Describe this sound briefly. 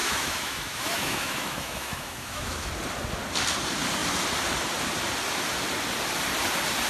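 Small waves breaking and washing up a sandy shore, the surf hiss swelling and easing several times, with wind buffeting the microphone.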